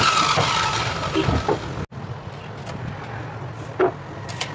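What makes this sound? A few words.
engine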